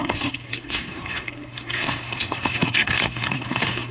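A glossy paper instruction booklet being opened and its pages handled: irregular crisp rustles and sharp paper snaps, the loudest in the second half. A steady low hum runs underneath.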